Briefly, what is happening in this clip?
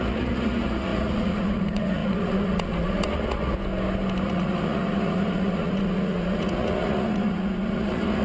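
Suzuki Swift Sport's four-cylinder engine running hard at high revs, heard from inside the stripped-out cabin over tyre and road noise. Its pitch dips and climbs again several times as the car is driven flat out.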